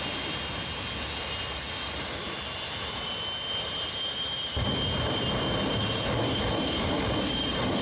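The jet engines of the Shockwave triple-jet truck running hard while it sits in place: a loud, steady jet roar with a high whistling whine over it. About four and a half seconds in, a deeper rumble suddenly joins it.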